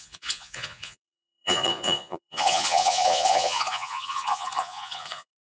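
A muddler knocking and pressing cherries against the bottom of a drinking glass, then a few bright glassy clinks. Lemon-lime soda is then poured from a glass bottle into the glass, a steady fizzing pour of about three seconds whose pitch rises slightly as the glass fills.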